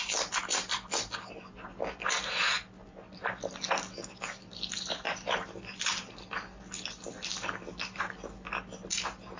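Close-miked mouth sounds of eating curry with rice by hand: wet chewing and lip smacks in quick, irregular clicks, with one longer, noisier sound about two and a half seconds in.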